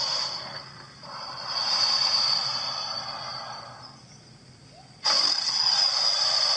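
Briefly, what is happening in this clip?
Recorded alligator calls played back: three long, harsh calls with no clear pitch.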